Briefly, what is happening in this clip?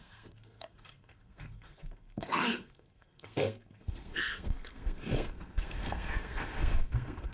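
Eating with the hands: biting and chewing on chicken drumsticks, with rice and curry squished and mixed by hand on a banana leaf.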